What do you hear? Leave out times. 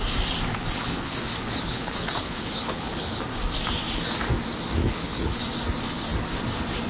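Felt whiteboard eraser rubbing marker off a whiteboard.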